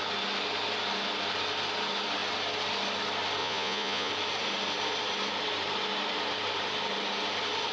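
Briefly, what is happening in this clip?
Steady noise of a stadium crowd, with a low hum and a regular low pulsing beat underneath.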